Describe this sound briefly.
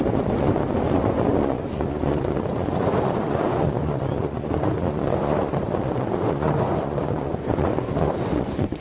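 Wind buffeting the microphone: a steady, rough low rumble throughout.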